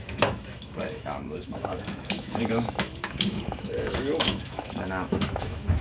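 Metal clinks and knocks of litter poles and strap buckles against the litter rack stanchions as loaded litters are fitted into place inside a helicopter cabin, a scatter of sharp irregular clanks.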